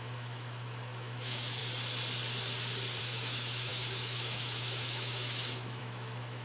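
A steady high hiss lasting about four seconds, starting and stopping abruptly, over a constant low electrical hum.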